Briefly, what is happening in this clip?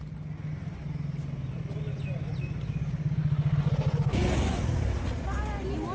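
A motor vehicle's engine drawing near and getting louder.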